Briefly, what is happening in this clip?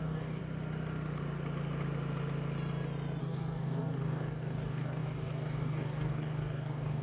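Car engine running at low speed.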